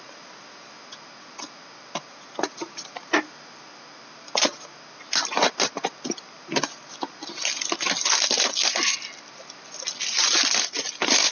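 A shrink-wrapped trading card box being handled: scattered taps and clicks, then two stretches of crinkling and crackling as its plastic wrap is torn and pulled off.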